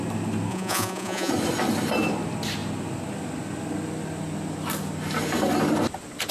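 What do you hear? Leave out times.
A few scattered knocks and clicks.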